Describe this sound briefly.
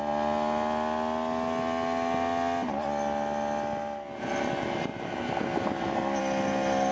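2015 Yamaha R1's crossplane inline-four engine heard from on the bike while riding.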